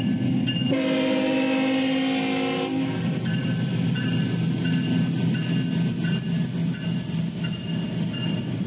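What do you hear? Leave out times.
Freight train passing: the diesel locomotive's engine drone fades away as double-stack intermodal container cars roll by with a steady rumble and wheel clatter.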